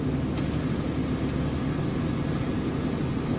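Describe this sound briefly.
Vehicle engine running steadily with road noise while driving up a mountain road.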